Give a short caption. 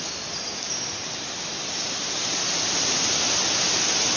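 Steady rushing of a small waterfall tumbling over rocks.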